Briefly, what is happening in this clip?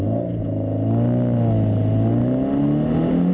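Subaru BRZ's 2-litre four-cylinder boxer engine heard at its exhaust tip as the car accelerates: the note rises and falls a few times early on.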